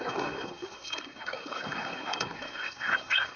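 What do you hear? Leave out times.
Birds calling over a steady noisy background.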